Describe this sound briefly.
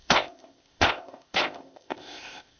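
Camp cooking gear being handled.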